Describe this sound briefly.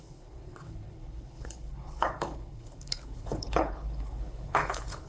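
Plastic parts of a copier's waste-toner unit being handled, with scattered clicks and knocks.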